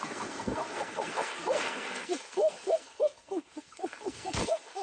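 Many short animal calls overlapping, several a second, each rising and then falling in pitch, with a sharp snap or knock near the end.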